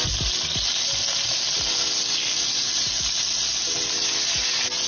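Flour-dredged chicken breasts searing in olive oil and butter in a pan on medium-high heat: a steady sizzle.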